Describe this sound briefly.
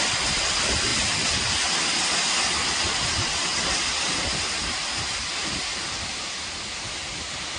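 Acquafraggia waterfall close by.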